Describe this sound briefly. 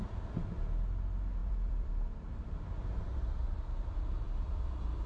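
City street traffic in slow-moving congestion: a steady low rumble of engines and tyres.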